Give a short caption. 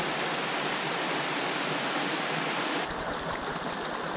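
Creek water rushing and splashing down small rock cascades in a steady, even rush.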